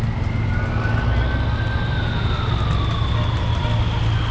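Two emergency-vehicle sirens over a heavy vehicle engine rumble. One tone rises about a second in and holds high. A second, lower tone slowly winds down.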